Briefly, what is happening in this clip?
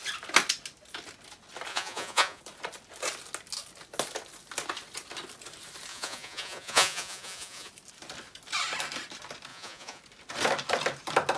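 Plastic packaging crinkling and tearing, in irregular crackles and clicks, as a new set of acrylic paints is unwrapped by hand.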